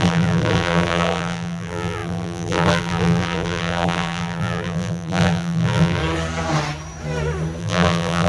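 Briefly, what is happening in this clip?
Goosky S2 mini RC helicopter flying: its brushless motors whine and the rotor blades buzz steadily, the pitch and loudness rising and falling repeatedly as the rotor speeds up and slows down in manoeuvres.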